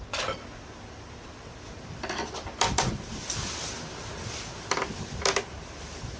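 Dishes and cutlery clinking and knocking as they are handled and set down: about six sharp clinks, three of them close together partway through.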